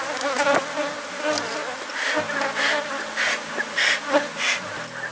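Swarm of honey bees buzzing steadily over an opened hive, the colony stirred up and somewhat defensive, with foragers crowding the box after rain. A couple of sharp knocks from the wooden hive and frames, about half a second in and again near the middle.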